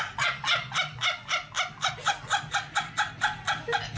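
A woman's high-pitched laugh in quick, even bursts, about three a second, with her hand over her mouth.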